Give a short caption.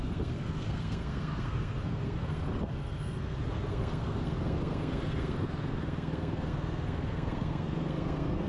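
A motor vehicle's engine running steadily with road noise.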